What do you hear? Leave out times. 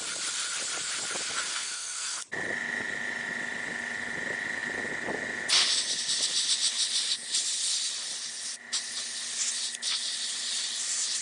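Paint spraying hisses in several bursts with short breaks between them.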